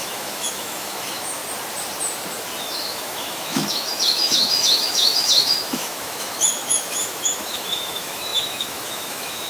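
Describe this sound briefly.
Small songbirds singing in woodland.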